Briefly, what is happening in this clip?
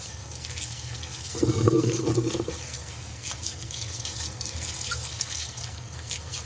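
Tap water trickling into a stainless steel pot in a sink, splashing and dripping as hands rub sea cucumbers in the water.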